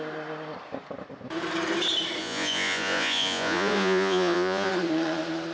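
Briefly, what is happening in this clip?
Rally cars driven flat out past the spectators, their engines revving hard and climbing through the gears with clear drops in pitch at each shift.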